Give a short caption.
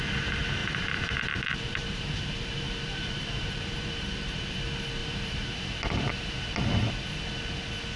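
Steady cabin noise inside a Ryanair Boeing 737 on approach: engine and airflow rumble with a constant hum.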